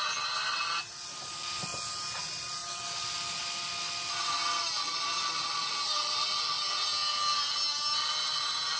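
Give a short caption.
Cordless angle grinder with a cut-off disc cutting into a metal car wheel rim: a steady motor whine under a harsh grinding noise, dipping briefly a few times as the disc eases off.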